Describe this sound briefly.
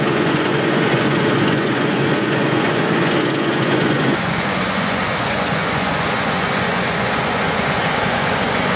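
Case IH utility tractor's engine running steadily as the tractor drives across a field pulling a broadcast seed spreader.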